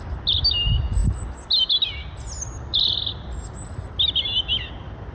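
A small songbird singing: a run of short, high, twittering phrases with brief pauses between them.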